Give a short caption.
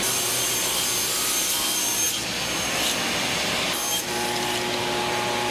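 Table saw cutting through wooden board, a steady sawing noise of the blade in the wood.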